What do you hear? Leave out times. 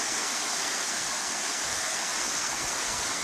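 Waterfall: water pouring and cascading over rocky ledges in a steady, unbroken rush.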